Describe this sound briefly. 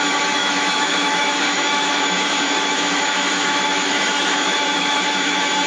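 Household stand mixer running at top speed, kneading a very wet 100%-hydration pizza dough to develop the gluten: a steady motor whine with many overtones.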